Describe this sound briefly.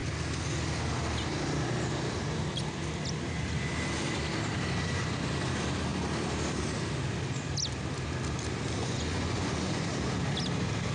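Steady low rumble of road traffic that swells and eases, with a few faint, very brief high ticks over it.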